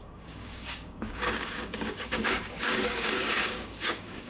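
Two half-round metal pizza peels scraping and rubbing across the stone plate of a G3 Ferrari electric pizza oven as a pizza is slid onto it. The rasping strokes start about one and a half seconds in, with a few louder scrapes.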